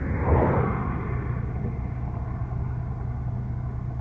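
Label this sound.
engine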